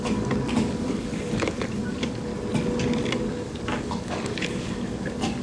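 Close-up mouth sounds of a person chewing a big bite of Italian beef sandwich: irregular soft wet smacks and clicks, several a second, over a faint steady hum.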